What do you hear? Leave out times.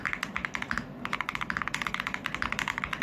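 Fast, continuous typing on a dyz65 mechanical keyboard with lubed KTT Sweet Orange linear switches, in a foamless acrylic case with a top-mounted gravoply plate: a dense stream of key clacks.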